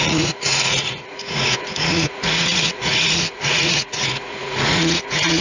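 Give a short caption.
Wood lathe hollowing the inside of a green pear-wood blank with a hand gouge.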